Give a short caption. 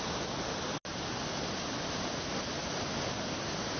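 Flood-swollen Tietê River rushing over rocky rapids and falls after heavy rains: a steady, loud wash of white water.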